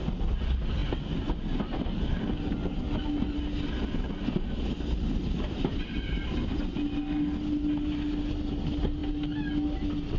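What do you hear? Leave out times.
Heritage steam railway carriage running along the track, heard from its open window.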